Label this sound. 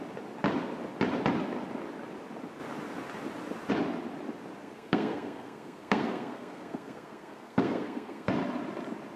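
fireworks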